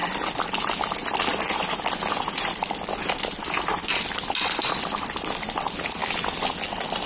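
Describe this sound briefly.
Thick butter chicken gravy bubbling and popping as it simmers over a low flame, with a wooden spatula stirring through it.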